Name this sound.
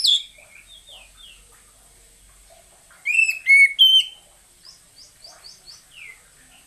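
magpie-robin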